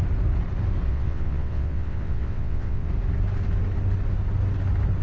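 Steady engine drone and road noise of a moving vehicle, heard from inside the vehicle: an even, unbroken low hum.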